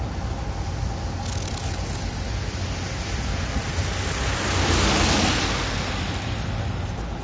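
Car tyres hissing on a wet road as a car passes close, the hiss swelling to its loudest about five seconds in and then fading, over a steady background of traffic.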